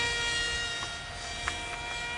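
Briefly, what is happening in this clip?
Motor of a Mini Horten RC flying-wing model plane, heard in flight as a steady high-pitched whine; its pitch sags slightly.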